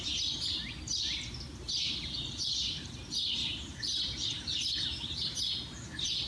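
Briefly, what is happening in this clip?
Many small birds chirping and singing at once in a dense, continuous early-morning spring chorus of short high chirps. A low steady rumble runs underneath.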